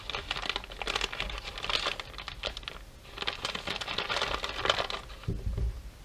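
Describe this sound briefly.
Paper utensil wrapper being handled and crinkled, in three long spells of rustling with short pauses between them and a few soft thumps against the table.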